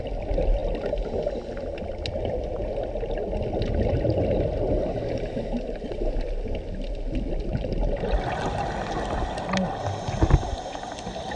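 Muffled underwater ambience from scuba divers' dive: a low, steady rush with scattered faint clicks. It turns brighter and hissier from about eight seconds in.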